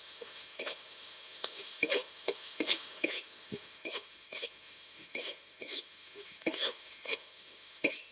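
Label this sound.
stirring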